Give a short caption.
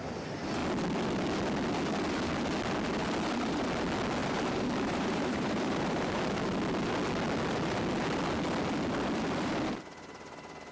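Aircraft carrier flight-deck noise from a string of cut-together clips: a helicopter's turbines and rotor and jet engines running, loud stretches broken by short quieter gaps.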